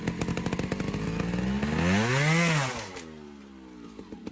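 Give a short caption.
Beta trials motorcycle engine revving as it climbs over rocks. The pitch dips.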